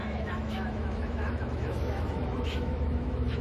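A running engine drones steadily at a constant speed, with a few light clicks and faint voices over it.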